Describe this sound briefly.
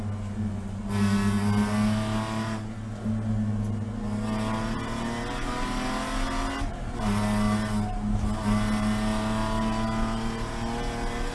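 BMW Spec E46 race car's 3.0-litre straight-six heard from inside the cockpit, pulling hard at near-full throttle. Its note climbs in long rises and drops sharply at each of several upshifts.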